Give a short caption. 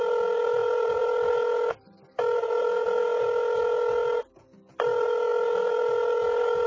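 Telephone ringing tone of an outgoing call.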